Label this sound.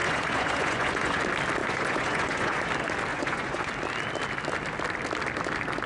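applause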